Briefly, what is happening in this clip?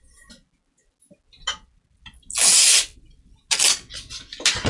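Sticky lint roller.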